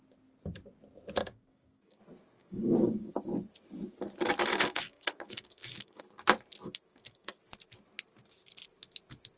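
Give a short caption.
Small magnetic balls clicking and snapping together one after another, with a few denser bursts of rattling clicks.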